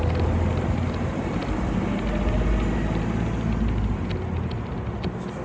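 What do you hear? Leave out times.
City bus heard from on board.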